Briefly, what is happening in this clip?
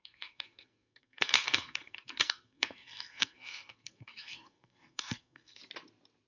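A magazine page being folded in half and creased by hand.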